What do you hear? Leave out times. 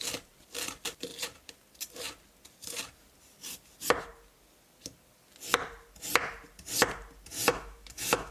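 Chef's knife chopping on a wooden cutting board.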